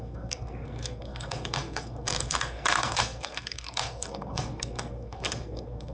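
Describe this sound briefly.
Plastic wrapping and stickers being peeled and torn off a plastic surprise ball by hand.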